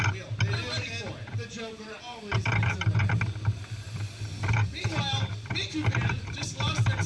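Indistinct nearby voices mixed with the hum and rattle of small electric ride-on racing karts going by on the track, with a low uneven rumble and scattered clicks.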